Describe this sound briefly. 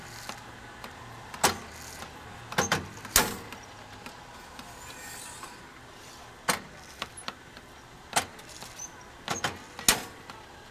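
Shrimp-cracker puffing press popping: about a dozen sharp pops at uneven intervals as crackers are puffed under heat and pressure, over a steady machine hum.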